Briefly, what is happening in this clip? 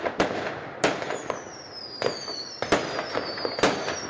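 Fireworks going off in quick succession.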